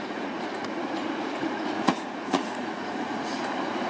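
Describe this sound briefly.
Diesel multiple unit approaching and running past close by, its engines and wheels giving a steady rumble that builds as it nears. As it passes.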